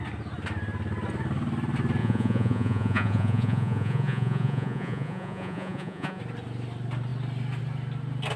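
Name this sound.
vehicle engine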